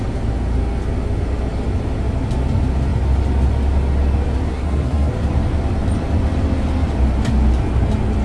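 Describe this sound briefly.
Scania OmniLink city bus heard from the driver's seat while under way: a steady heavy low rumble of engine and road, with a drivetrain note that slides slowly up and down in pitch as the bus speeds up and slows. A few short knocks and rattles come from the bus body.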